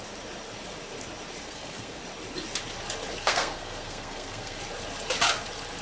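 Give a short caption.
Soy milk scooped from a large steel pot with a small metal pot and poured through a metal sieve into a plastic bag: liquid splashing and pouring.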